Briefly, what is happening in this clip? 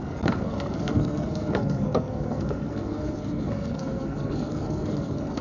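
A motor running steadily aboard a shrimping boat, with water pouring and trickling.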